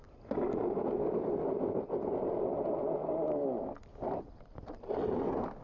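Daymak Pithog Max's tyres churning in loose gravel as it pulls away from a pole: one long spell of crunching and rumbling, then two shorter bursts.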